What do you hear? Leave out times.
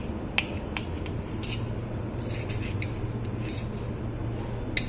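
A knife blade cutting through a soft cake and ticking and scraping against the steel plate beneath it: a few light clicks and short scrapes.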